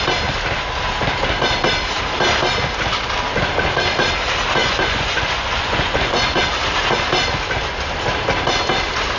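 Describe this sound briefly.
Passenger train behind an EP1M electric locomotive approaching and passing close by.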